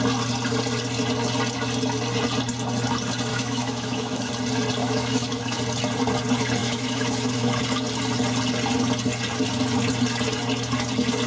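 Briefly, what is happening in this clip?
Aquarium filter and pump running.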